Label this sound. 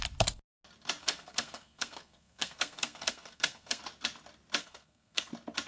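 keyboard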